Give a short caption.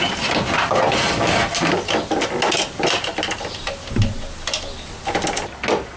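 Irregular small clicks, taps and scrapes of a screwdriver and wires being worked against a breaker in an open steel breaker panel.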